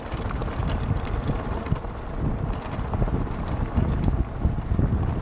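Wind buffeting the cart's onboard microphone over a steady low rumble from the tyres on a gravel road, with many irregular small knocks and rattles from the cart as it rolls downhill.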